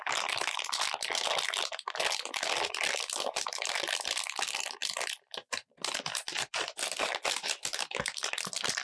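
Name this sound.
plastic bag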